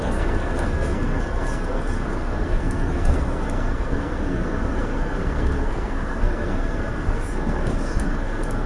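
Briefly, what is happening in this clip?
JR Central 117 series electric multiple unit running along the line, heard from inside the cab: a steady rumble of wheels on rail and running gear, with faint light ticks.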